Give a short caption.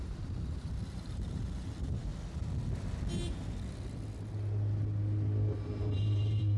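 Street traffic with cars driving past.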